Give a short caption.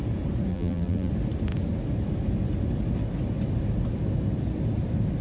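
Steady low rumble of engine and airflow noise inside the cabin of an Airbus A320neo in flight on approach to land, with a faint steady hum above it.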